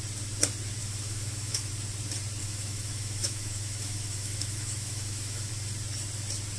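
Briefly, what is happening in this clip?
A steady low hum runs under everything. Over it come a few faint, sharp clicks and smacks of someone chewing and eating by hand.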